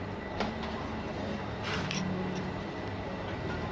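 A metal spoon working fried curry paste out of a steel mesh strainer onto a plate, with two light scrapes or clinks, about half a second and two seconds in, over a steady low hum.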